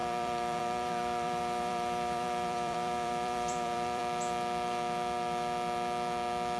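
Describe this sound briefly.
Steady electrical hum of a Hobart TIG welder while the welding arc burns continuously, with a few faint ticks scattered through it.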